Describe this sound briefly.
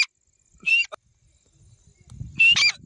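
Female grey francolin (teetar) calling.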